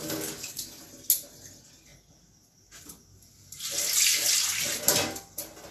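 Running water as peeled prawns are rinsed, in two spells: one at the start that fades out within about a second, and another from about three and a half seconds in to about five and a half. A single sharp knock comes at about a second and a half.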